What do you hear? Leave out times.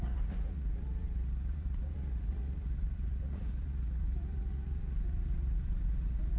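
Turbocharged four-cylinder engine of a 2016 MINI John Cooper Works, fitted with a REMUS exhaust, idling steadily.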